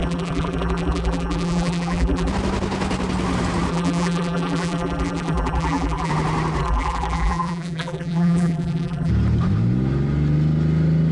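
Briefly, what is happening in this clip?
Ford Explorer's engine held at high revs through its aftermarket exhaust as the SUV does donuts on its locked rear differential, the rear tyres spinning and squealing on the asphalt.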